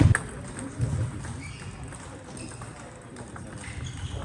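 Sharp knocks of a table tennis ball on bat and table: a loud one about a quarter second in, lighter clicks in between, and another loud one near the end as the next rally starts. Voices murmur in the background.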